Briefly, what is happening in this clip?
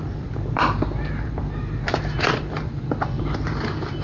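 Cardboard charger box and its paper insert being handled and opened: a few sharp clicks and scrapes of card.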